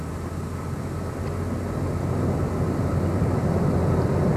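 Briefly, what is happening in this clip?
Engine and road noise of a moving car, heard from inside the car as a steady low drone.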